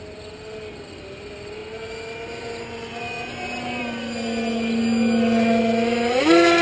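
Motor and propeller of a home-built depron RC model plane in flight, a whine that grows steadily louder as the plane approaches. About six seconds in, its pitch jumps up sharply as the motor speeds up.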